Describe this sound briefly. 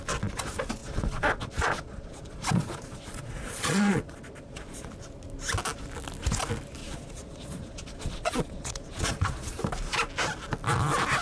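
Black rubber-gloved hands rubbing and squeezing a rubber-sheathed AC power cord, pulling its loose outer sheath back over the wires by hand: squeaky rubbing strokes.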